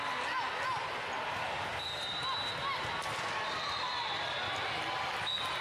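Volleyball gym din: ball contacts and bounces, short sneaker squeaks on the court floor, and long high whistle blasts from nearby courts, over steady crowd chatter in a large echoing hall. A sharp ball hit comes near the end.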